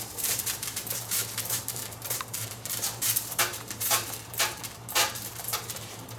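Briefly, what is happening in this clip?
Toy fire truck's hand water pump pressed over and over: irregular plastic clicks and squirts as water sprays from the nozzle.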